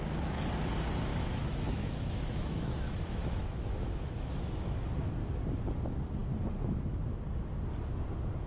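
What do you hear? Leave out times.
Motorbike riding through street traffic: steady wind buffeting on the microphone over the running engine, with other vehicles passing.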